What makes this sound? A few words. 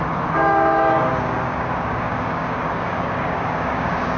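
train horn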